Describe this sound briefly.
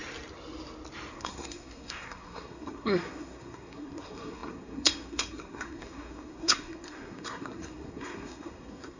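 Close-up chewing and biting of crispy fried chicken: scattered crunches and wet mouth clicks, with a handful of louder crunches spread through.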